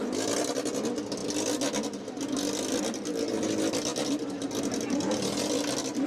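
Race motorcycle engines running steadily, their pitch wavering slightly.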